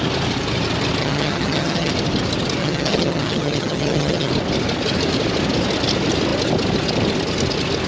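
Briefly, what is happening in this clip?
Douglas C-47's Pratt & Whitney R-1830 radial piston engine idling on the ground with a steady propeller drone. Voices call out faintly over it a few times.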